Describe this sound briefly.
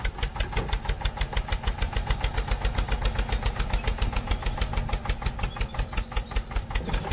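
Tractor engine sound, a diesel running with a fast, steady chug throughout.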